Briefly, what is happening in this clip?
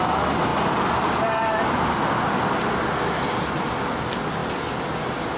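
Road traffic running past.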